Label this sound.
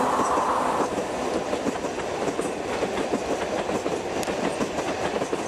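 train wheels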